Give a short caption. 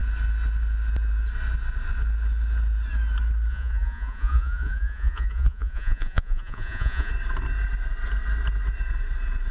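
Sport-fishing boat under way: a steady heavy rumble from the engines and the wind on the microphone.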